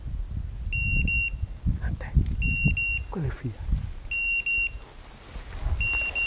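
Four pairs of short, high double beeps, one pair about every second and a half, from a hunting dog's beeper collar; in point mode such a collar sounds while the dog stands motionless on point. Low rumbling wind and rustling on the microphone underneath.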